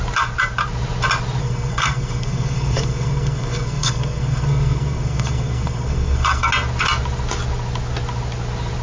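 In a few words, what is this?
plastic sieves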